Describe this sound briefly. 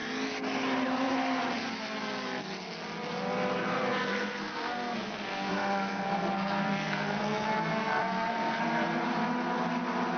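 Pack of super stock dirt-track race cars running at speed together, several engines overlapping, their pitch rising and falling as the cars lift and accelerate through the turns.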